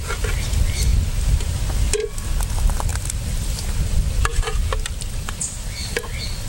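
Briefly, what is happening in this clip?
A metal spoon clinking and scraping against a metal pot and pan as fish roe is ladled into broth cooking over a wood fire, with scattered sharp clicks over a steady low rumble.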